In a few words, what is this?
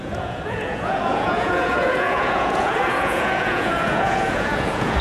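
referee whistle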